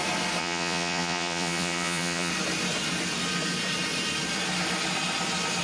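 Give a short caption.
Large circle sawmill blade sawing boards from a log, a loud continuous whine and rasp of the blade in the wood.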